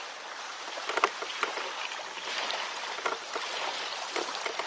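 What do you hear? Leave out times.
Steady outdoor hiss of wind and lapping lake water, with scattered knocks and clicks from handling metal awning poles and pegging out a guy rope.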